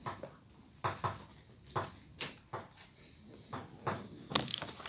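Chalk tapping and scratching on a blackboard as words are written: about ten short, irregular knocks, the strongest near the end.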